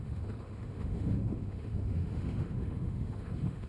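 A kayak under way: a low, uneven rumble of wind on the microphone, mixed with water rushing along the hull.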